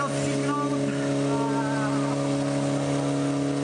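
Fire pump engine running steadily at high, constant revs while it feeds two hose lines, with voices shouting over it.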